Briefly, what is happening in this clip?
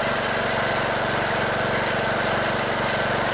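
Briggs & Stratton Intek 18.5 hp single-cylinder OHV riding-mower engine running steadily, staying running on its own with a new spark plug in place of a fouled one.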